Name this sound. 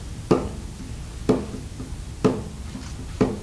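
tapping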